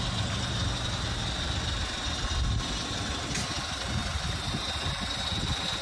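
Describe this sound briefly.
Kia Stonic 1.0 T-GDI's three-cylinder turbo petrol engine idling quietly and steadily.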